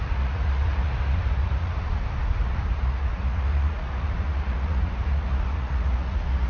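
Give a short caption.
Steady low rumble of wind on the microphone over an even hiss of outdoor background noise.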